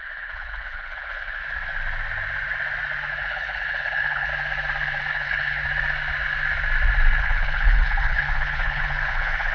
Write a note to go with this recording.
hydrophone underwater recording. the tourist boat approaching...